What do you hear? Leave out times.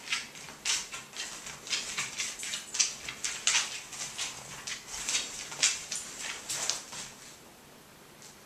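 Dogs' claws clicking and scratching on a hardwood floor as a puppy and a larger dog move about.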